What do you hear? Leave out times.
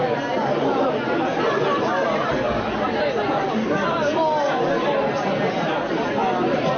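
Many students talking at once in a large lecture hall: a steady babble of overlapping conversations with no single voice standing out.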